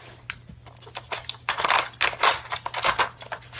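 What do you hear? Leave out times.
Plastic puzzle feeder clicking and clattering as a Siberian husky puppy noses and paws its sliding covers and pieces to get at the food.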